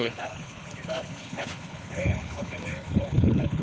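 Low, steady marine engine rumble heard from the deck of a vessel under tow by a tugboat, with faint voices. About three seconds in, wind starts buffeting the microphone and the rough low noise grows louder.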